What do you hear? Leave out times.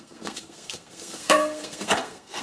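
Parts of a Wen 3403 dust collector being taken apart by hand: scattered knocks, clicks and scrapes of the metal drum and bag clamp.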